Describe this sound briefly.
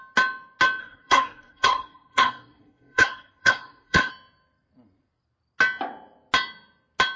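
Hand hammer striking the steel at the rear bumper and frame of a 1988 International truck, each blow ringing with a clear metallic tone.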